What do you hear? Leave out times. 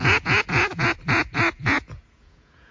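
Mallard-style quacking: a fast run of short, clipped quacks.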